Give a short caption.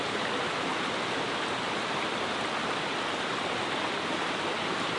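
Steady rushing of a mountain river's flowing water, an even noise with no breaks.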